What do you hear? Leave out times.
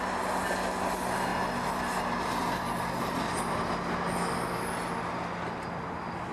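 GO Transit commuter train of bilevel coaches rolling past on the rails, a steady rumble of wheels on track with a low hum underneath.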